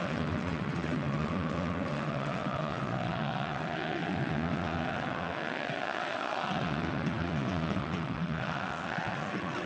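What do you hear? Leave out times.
Football stadium crowd making steady noise.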